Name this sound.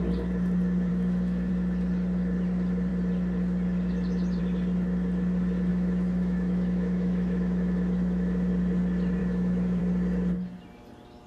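motor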